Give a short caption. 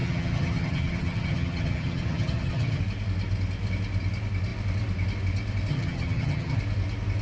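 Oldsmobile 455 big-block V8, freshly rebuilt, idling steadily.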